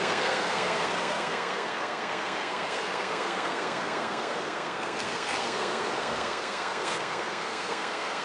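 Ocean surf washing over rocks: a steady rushing hiss, with a few brief sharp ticks past the middle.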